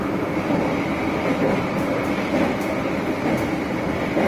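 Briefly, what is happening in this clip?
Argo Parahyangan passenger train running at speed, heard from inside the coach: a steady rumble of wheels on rails with occasional clicks.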